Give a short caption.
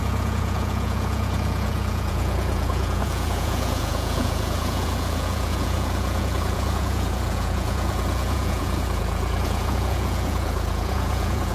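Sonalika Sikandar tractor's diesel engine running steadily.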